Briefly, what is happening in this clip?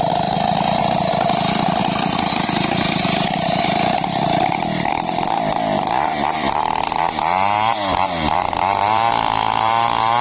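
Two-stroke chainsaw ripping lengthwise through a dry waru (sea hibiscus) log with a blunt chain.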